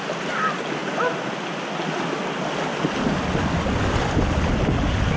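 Shallow surf and stream water washing around the legs at the water's edge, with wind rumbling on the microphone from about two and a half seconds in and feet splashing as he wades through ankle-deep water in the second half.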